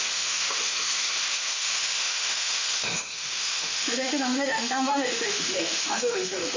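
Cooked green gram (mung beans) hitting hot oil and fried shallots in a nonstick wok, sizzling loudly as they are stirred with a wooden spatula. The sizzle dips briefly about two and a half seconds in, then carries on.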